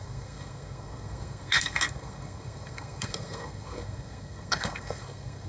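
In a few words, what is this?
cooking pot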